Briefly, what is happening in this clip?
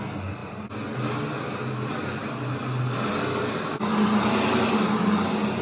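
Handheld camping gas torch burning with a steady rushing hiss as its flame scorches the surface of a wooden hiking stick.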